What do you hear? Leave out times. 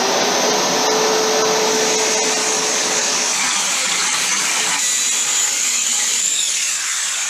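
Handheld circular saw ripping lengthwise along a wooden mast blank, cutting the taper lines from one side because the blade is not deep enough to go through.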